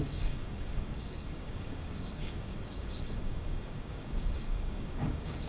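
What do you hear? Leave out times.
Insect stridulation for a grasshopper: short, high chirps repeating throughout.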